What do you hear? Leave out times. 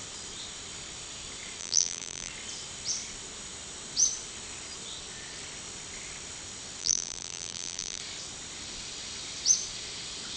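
Forest ambience: a steady high insect drone.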